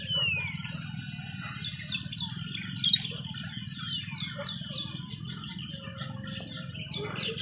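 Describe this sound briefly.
Several birds chirping and trilling.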